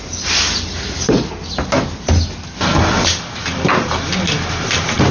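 Hands slapping and pressing naan dough on a wooden board: a run of about ten soft slaps and thuds at an uneven pace.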